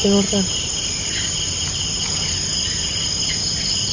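A steady chorus of insects: several continuous high trills at different pitches, unbroken throughout.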